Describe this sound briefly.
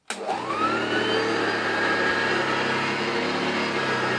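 A couple of clicks.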